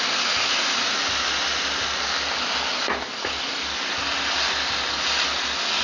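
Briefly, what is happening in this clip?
Onions, tomato and green chilli sizzling in a hot frying pan with oyster sauce and a little water just added, stirred with a spatula. A steady sizzle.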